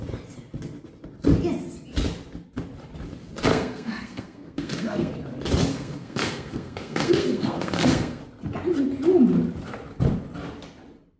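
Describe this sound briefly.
A cardboard box and its packing being handled and pulled apart, with rustling and a series of sharp knocks and thumps. Low talk comes in and out between them.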